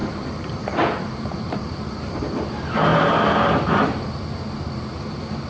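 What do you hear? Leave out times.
Sewer inspection camera's push cable being pulled back out of a cast iron drain line in short pulls.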